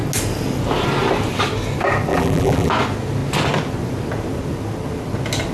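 A few faint, separate clicks and knocks from a mini desktop computer and its cables being handled on a table.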